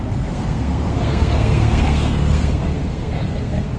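Road traffic: a motor vehicle passing by, its low rumble and tyre noise growing louder from about a second in and easing off toward the end.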